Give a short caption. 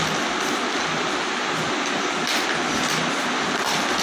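Light taps, clicks and rustles from a baby handling a stiff picture book and small plastic toys, scattered over a steady background hiss.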